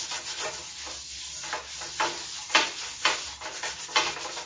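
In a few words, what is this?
paper towel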